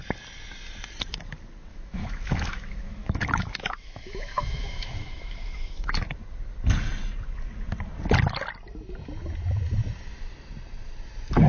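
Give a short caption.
Underwater noise picked up by a camera in its waterproof housing as a diver swims: water gurgling and rushing past, with scattered clicks and a few louder surges.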